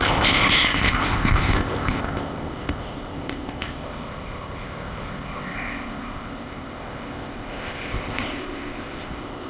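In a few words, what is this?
car engine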